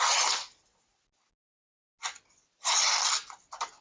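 A Null Knives Voodoo folding knife's M390 steel blade slicing through sheets of paper: two cutting strokes of about half a second each, one just after the start and one about three seconds in, with a few short scratches between and after.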